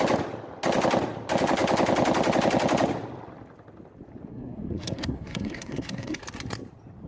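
AK-47-pattern rifle, a locally made copy of a 1975 model, firing full-auto bursts: two short bursts, then a longer burst of about a second and a half. A few quieter separate cracks follow.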